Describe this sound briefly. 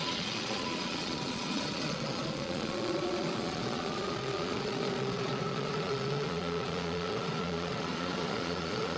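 Vehicle engine and drivetrain running on the move.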